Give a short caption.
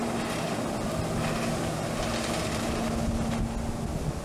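Personal watercraft engine running hard to power a Flyboard through its hose, a steady drone under the hiss of water jets and spray, with wind on the microphone.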